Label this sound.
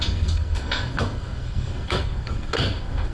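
tools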